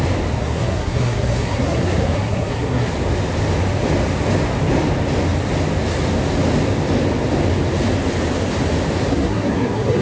Sound effects > Vehicles
Train passing Over Bridge 1
Train passes overhead. Recorded from under a concrete bridge.
bridge, locomotive, rail, railroad, railway, train